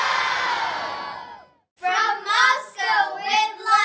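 A large crowd of children cheering and shouting together, fading out in the first couple of seconds. After a brief silence, a few children shout excitedly together in high voices.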